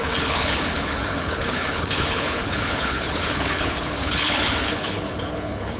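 Prototype Aido home robot's wheeled drive base running as it moves across the floor, a steady mechanical whirring and rattling with a louder clatter about four seconds in, after which it goes quieter.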